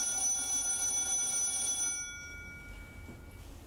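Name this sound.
telephone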